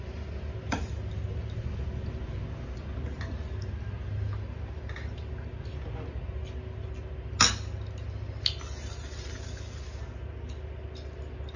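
Eating by hand from metal plates: soft squishing as rice is mixed with egg curry, and a steel serving spoon clinking against a steel bowl and plates, the sharpest clink about seven and a half seconds in and another a second later. A steady low hum lies underneath.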